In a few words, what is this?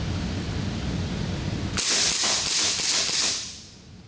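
BB pistol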